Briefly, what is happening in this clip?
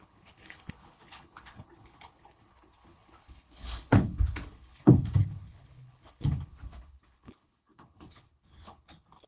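Knocks, clatter and thumps of someone working inside a small wooden shed.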